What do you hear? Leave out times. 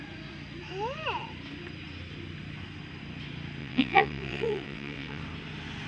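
A steady low hum, like a motor running in the background.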